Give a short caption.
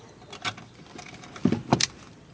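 Scattered light clicks and rattles of hand tools and wiring parts being handled.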